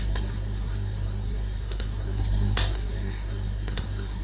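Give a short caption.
Computer keyboard keystrokes: a few scattered, irregular key clicks as code is typed, over a faint steady electrical hum.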